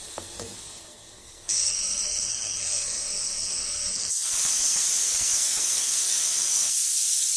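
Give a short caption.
Pressure cooker whistle venting steam at full pressure.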